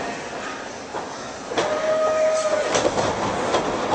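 Ringside sound of a pro wrestling match: a sharp thud about two seconds in, a voice holding one long call for about a second, then a quick run of thumps and slaps from the ring.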